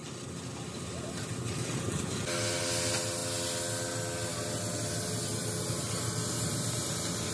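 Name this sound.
hiss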